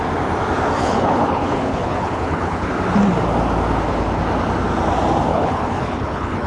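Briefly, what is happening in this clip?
Road traffic: cars and trucks driving past on a street, a steady wash of tyre and engine noise over a low rumble.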